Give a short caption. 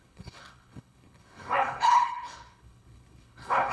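A dog barking in short bursts indoors.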